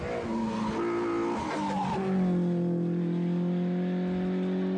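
Rally car engine running hard on a hill-climb stage. Its pitch jumps up and down in the first two seconds, then holds one steady note that slowly falls.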